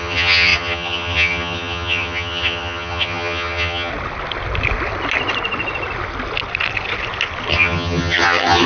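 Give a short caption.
Shallow river water flowing steadily.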